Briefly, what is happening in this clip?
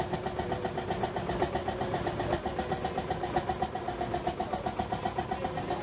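Vintage Renault tractor engine running steadily at idle, with an even, rapid beat of firing pulses.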